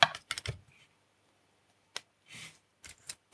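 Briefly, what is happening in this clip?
Small clicks and taps of tweezers and a circuit board on a hard desktop while tiny SMD LEDs are handled and placed.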